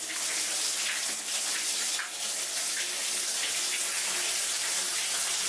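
Water gushing from a bath tap into an empty bathtub, a steady loud splashing on the tub's bottom that starts as the tap is turned on.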